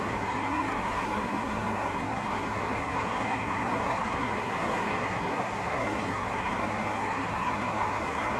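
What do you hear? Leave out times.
JR West 221 series electric train running at speed, heard from behind the driver's cab: a steady rumble of wheels on rail with a constant hum.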